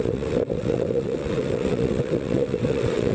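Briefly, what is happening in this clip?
Steady roar of a large whitewater rapid, with wind buffeting the microphone.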